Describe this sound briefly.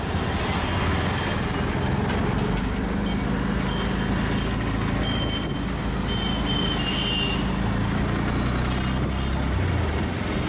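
Busy street traffic: a steady mix of engine and road noise.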